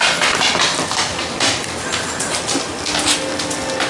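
Corgi's claws clicking on a tile floor as the dog runs, a quick irregular run of light clicks.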